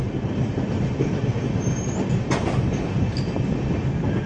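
Passenger train running on the rails, heard from on board: a steady rumble with a couple of sharp clicks of wheels over rail joints about halfway through, and brief faint wheel squeals.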